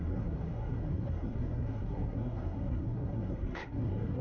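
Steady low rumble of a moving vehicle crossing the bridge, with two short toots near the end.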